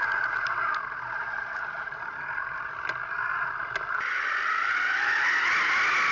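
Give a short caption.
RC buggy running fast on gravel, its motor whining. The pitch sags.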